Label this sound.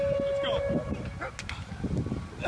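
air horn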